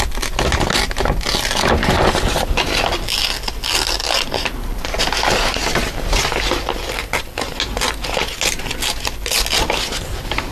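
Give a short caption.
Paper scraps and cut-outs rustling and crinkling as they are picked through and handled, in an irregular run of short crackles and light taps.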